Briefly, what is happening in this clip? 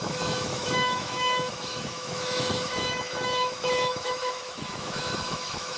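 CNC router spindle running with a steady high-pitched whine while its bit carves a relief pattern into a wooden panel, over the hiss of the cut.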